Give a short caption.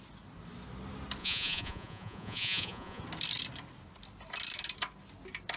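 Hand socket ratchet clicking in six short bursts as its handle is swung back between turns, undoing the water pump bolts.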